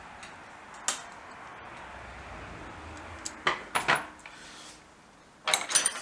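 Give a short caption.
Metal tools and parts clinking and knocking during hands-on assembly of a BSA C15T motorcycle gearbox.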